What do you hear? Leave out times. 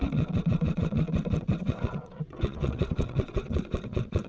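Modify Xtreme Duty AR-15 airsoft carbine firing on full auto: a fast mechanical rattle over a steady motor whine.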